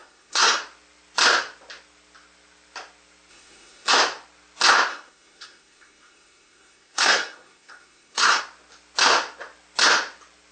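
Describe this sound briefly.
Proto Matrix Rail (PMR) 2011 paintball marker, fitted with a 360 quick exhaust valve, firing nine single shots. Each shot is a sharp pop, spaced unevenly.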